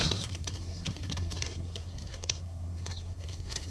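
Trapped house sparrows moving inside a wire-mesh funnel trap, heard as a brief rustle at the start, then scattered light clicks and scuffs over a steady low hum. The audio is sped up to double speed.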